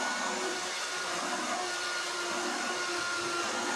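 An electric power tool's motor running steadily: a constant whine over an even rushing noise.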